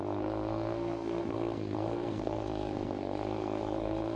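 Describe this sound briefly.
KXD 125cc pit bike's single-cylinder four-stroke engine running under way on a ride.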